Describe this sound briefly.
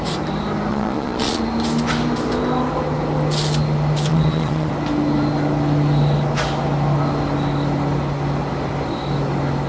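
Aerosol spray-paint can.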